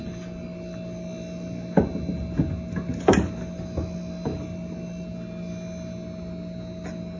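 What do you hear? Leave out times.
Scattered light clicks, taps and knocks in irregular clusters as a cat bats a toothpick about among wooden chairs and on a tiled floor, over a steady electrical hum.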